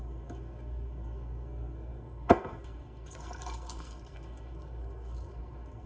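A single sharp knock about two seconds in, with a few faint clinks after it, over a low steady hum.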